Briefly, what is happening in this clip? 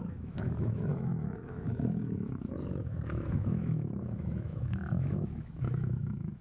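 A group of lions growling continuously over a carcass while feeding, the sound of competition over food at a kill.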